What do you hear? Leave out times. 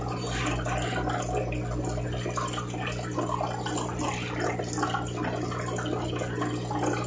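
Steady trickle of running water with a constant low hum underneath.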